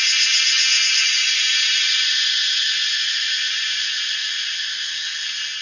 Birds singing and Cicada sounds, Faced woods
Zoom H2n MS+XY